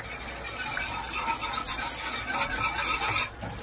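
Small whisk stirring a roux-based sauce of butter, flour and chicken stock in a pot: soft, steady scraping and swishing against the pot, with a brief lull near the end.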